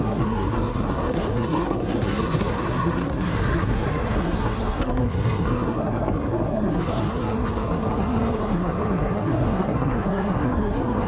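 Steady wind rush and rolling noise from riding a Talaria Sting electric dirt bike, with a faint electric motor whine that wavers in pitch and fades in and out.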